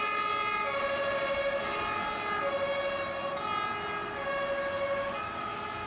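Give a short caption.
Traffic noise.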